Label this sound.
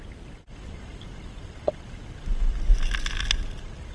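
trout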